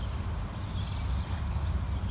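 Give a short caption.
Birds calling at a pond.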